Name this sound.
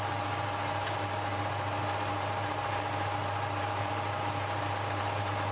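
lathe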